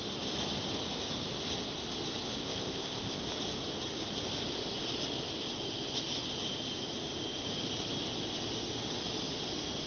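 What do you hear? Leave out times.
Airbus A350-900's Rolls-Royce Trent XWB jet engines running at taxi power: a steady rushing noise with a high whine.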